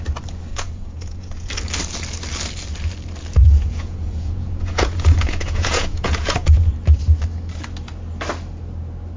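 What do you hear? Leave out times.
Hockey card packs being torn open, the wrappers crinkling in two long stretches, with taps and clicks from the cards and packaging being handled.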